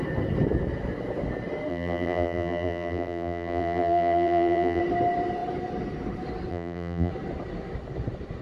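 Southern electric multiple-unit train accelerating out of the platform. Its motors whine in a slowly rising pitch over a steady rumble of wheels on rail, and the sound fades away over the last few seconds as the train draws off.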